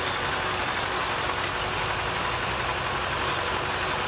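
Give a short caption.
Fordson County crawler bulldozer's engine running steadily while the machine pushes soil with its front blade, with scattered light clicks over the engine sound.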